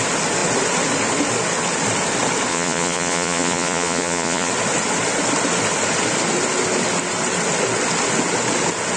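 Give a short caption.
Shallow rocky stream flowing over and around boulders in small riffles: a steady rush of running water.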